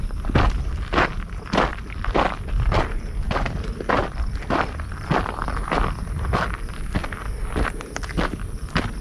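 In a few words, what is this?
footsteps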